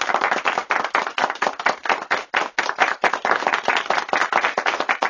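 Silicone spatula stirring and slapping sticky seitan dough of vital wheat gluten and stock around a stainless steel bowl: a fast, uneven run of wet slaps, several a second. The dough is being mixed without pause as the liquid activates the gluten.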